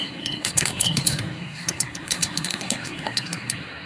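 Computer keyboard being typed on: faint, irregular key clicks, several a second.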